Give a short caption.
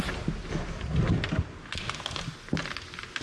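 Footsteps and irregular knocks and clicks of handling at a wooden pulpit, some louder than others, with a low room rumble.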